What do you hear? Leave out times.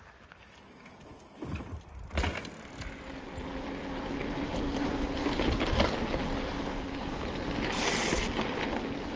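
Mountain bikes riding over a dirt trail: a steady mix of tyre and bike noise with wind rumbling on the microphone. It comes in several short clips that change abruptly, one of them much quieter.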